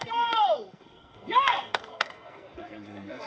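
Short shouts from soccer players on the pitch, one near the start and another around the middle, with a few sharp knocks of the ball being kicked in between.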